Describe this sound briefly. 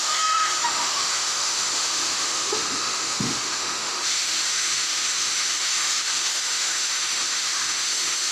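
Pork pieces deep-frying in a wok of hot oil: a steady sizzle.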